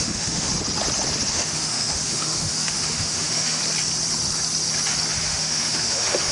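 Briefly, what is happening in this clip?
Lakeshore ambience: wind buffeting the microphone over water.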